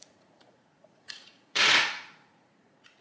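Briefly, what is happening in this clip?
Small sharp clicks and taps of AAA batteries being pried out of a plastic sensor's battery compartment with a screwdriver and set down on a table.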